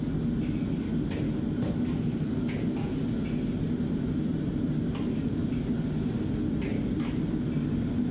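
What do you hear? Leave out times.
Loud steady noise of a commercial wok station, its gas wok burners and overhead extraction hood running, with scattered sharp metal clinks of a ladle against a wok.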